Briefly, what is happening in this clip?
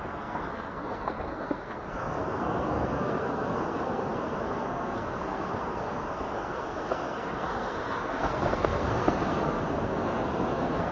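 Surf washing and foaming around a kayak's hull as it is paddled through breaking waves, with wind buffeting the microphone. A few sharper splashes stand out.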